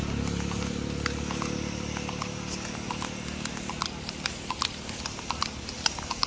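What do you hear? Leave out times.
A mare's hooves clip-clopping, a steady run of sharp clicks.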